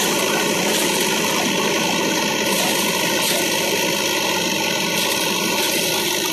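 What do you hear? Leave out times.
A paddy thresher driven by a tractor engine runs steadily as rice sheaves are fed into its spinning drum, making a loud continuous machine drone.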